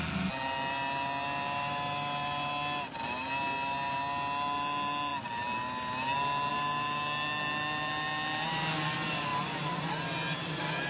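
Several 50cc mini motocross bike engines held at high revs together on the starting line, each at a slightly different steady high pitch. The pitches dip briefly a couple of times and waver near the end.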